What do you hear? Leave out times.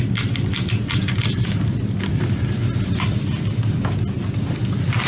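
Cloth rubbing polish along the sanded edge of a painted acrylic glass panel, buffing it to a shine.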